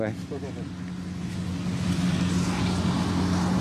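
A motor vehicle's engine running at a steady pitch, its hum and road noise growing gradually louder over the last three seconds as it approaches.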